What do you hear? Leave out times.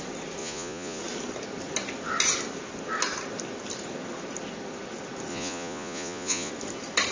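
A hand mixing whole mackerel into a thick wet masala paste in a stainless steel bowl: soft wet squishing with about a dozen scattered sharp clicks as the hand and fish knock against the steel bowl.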